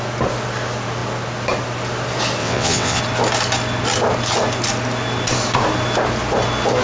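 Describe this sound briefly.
Heavy Chinese cleaver chopping through crispy-skinned roast pork belly and knocking on a thick wooden chopping block.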